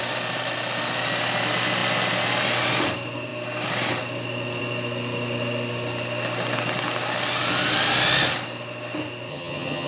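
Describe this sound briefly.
Singer 20U zigzag sewing machine stitching free-motion embroidery in bursts. Its motor whine drops off several times as it stops and rises again as the machine speeds back up.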